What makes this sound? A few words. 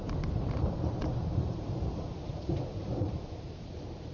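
thunder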